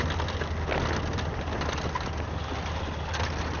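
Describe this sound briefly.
UAZ-469 off-road vehicle's engine running steadily with a low drone while driving along a rough road.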